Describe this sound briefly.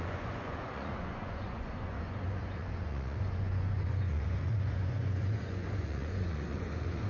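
Street traffic.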